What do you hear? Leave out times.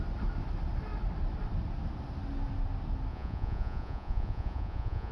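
Steady low rumble of a moving Yoro Railway electric train, heard from inside the passenger car as it runs along the line.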